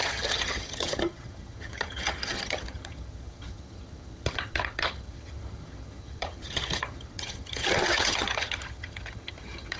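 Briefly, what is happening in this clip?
Snack packaging crinkling and rustling as it is handled, in several short bursts.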